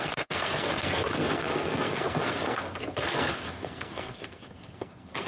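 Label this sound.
paper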